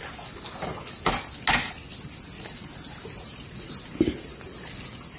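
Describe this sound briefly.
A faint, steady, high-pitched chorus of insects trilling, with a few sharp clicks and knocks scattered through it.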